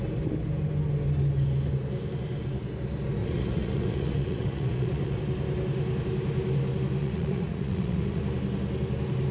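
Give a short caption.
Steady engine and drivetrain rumble of a 2009 Nova Bus city bus under way, heard from inside the cabin along with road noise.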